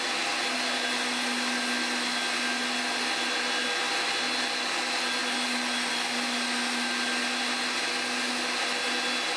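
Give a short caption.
Ridgid 300 power drive running steadily, turning 2-inch steel pipe while the pipe cutter's wheel is fed in by hand: a constant motor hum with one steady tone.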